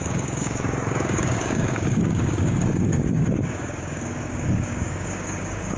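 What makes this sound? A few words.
tractor engine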